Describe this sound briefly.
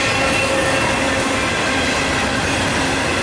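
Double-stack intermodal well cars rolling past.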